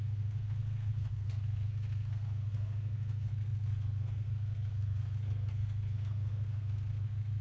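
Race car engine idling with a steady low drone, heard from inside the stripped, caged cabin.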